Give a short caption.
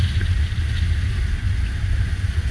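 Steady wind buffeting on the camera microphone from the airflow of a tandem paraglider in flight, a low rumble with a hiss over it.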